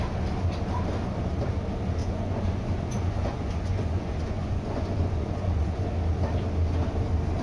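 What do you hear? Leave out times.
Tokyo Monorail train running between stations, heard from inside the car: a steady, loud low rumble with a faint hum above it.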